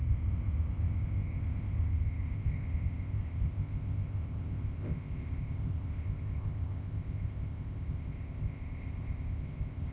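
N700-series Shinkansen train running, heard from inside the passenger car: a steady low rumble with a thin, faint high whine held throughout.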